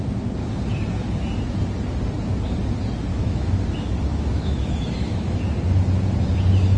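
Steady low rumble of road traffic, growing louder near the end, with faint scattered bird chirps above it.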